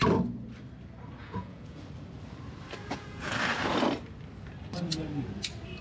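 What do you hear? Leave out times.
A Volkswagen alloy road wheel being handled and pulled off a rear hub.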